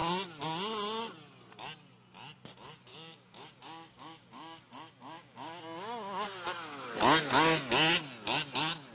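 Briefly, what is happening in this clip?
Small two-stroke petrol engine of a large-scale RC buggy, revved up and down over and over as it is driven.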